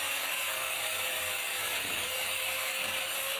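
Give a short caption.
Cordless power tool's blade cutting notches into ceramic wall tile along a grout line: a steady high whine over a gritty grinding noise.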